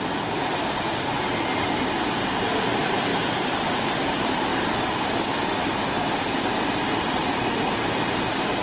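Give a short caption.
Eurostar high-speed train rolling along a station platform: a steady rumble of wheels and running gear.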